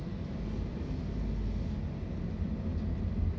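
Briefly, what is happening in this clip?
A car driving: a steady low rumble of engine and road noise.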